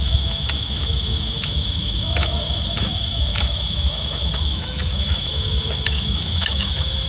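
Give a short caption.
Night chorus of crickets, a steady high trilling that does not let up, with scattered small clicks and taps from eating by hand at the table.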